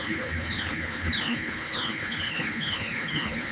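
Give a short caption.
Birds chirping.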